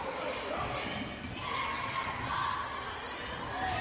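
A basketball being dribbled on a hardwood gym floor, with repeated bounces, amid the voices of players and spectators echoing in a large gymnasium.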